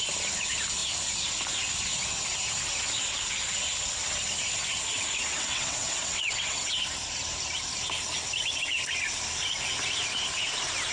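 Outdoor countryside ambience: a steady high-pitched insect drone, with short bird chirps scattered through it, clustering in the second half.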